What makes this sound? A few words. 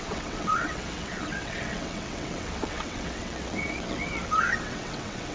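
birds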